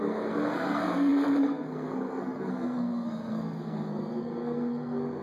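Stock car engine passing on the track below, loudest about half a second in and then fading into a steady drone as the car runs on around the oval.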